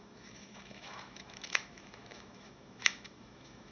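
Scissors snipping twice, about a second and a quarter apart, cutting off the overlong end of a strip of K-tape (elastic kinesiology tape).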